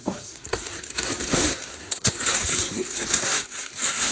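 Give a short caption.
Tissue paper and fabric wrapping rustling and crinkling close up as it is handled and pulled apart, with irregular sharp crackles.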